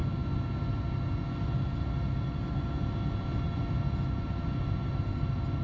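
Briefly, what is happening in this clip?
Aircraft engine noise heard inside the passenger cabin: a loud, steady low drone with a constant whine over it.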